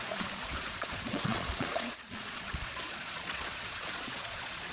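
Pool water sloshing and splashing as seals swim up to be fed, with one short, high whistle blast a little over two seconds in from the keeper's training whistle.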